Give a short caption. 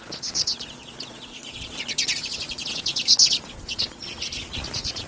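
A flock of redpolls twittering.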